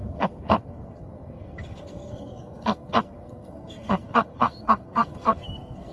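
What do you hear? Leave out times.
Ducks quacking in short quick runs of calls, again and again.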